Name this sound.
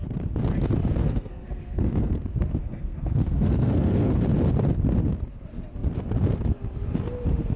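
car engine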